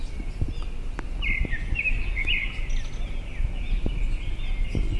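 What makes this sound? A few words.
birds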